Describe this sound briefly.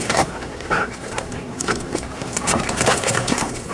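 A dog panting while it searches over rubble.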